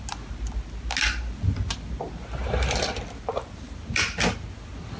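Handling noise from a phone camera: a few scattered sharp clicks, two of them close together near the end, and a brief soft rustle in a small, quiet room.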